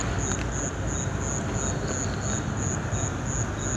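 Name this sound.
chirping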